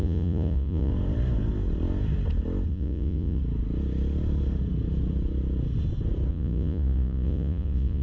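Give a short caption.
Motocross bike engine being ridden hard, the pitch rising and falling as it revs on and off the throttle, with clattering and a steady low rumble.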